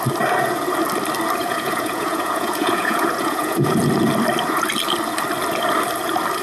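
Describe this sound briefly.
Water heard through a camera held underwater.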